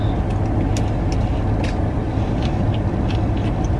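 Steady low rumble of a car heard from inside the cabin, with faint scattered clicks of someone chewing a big bite of a sandwich.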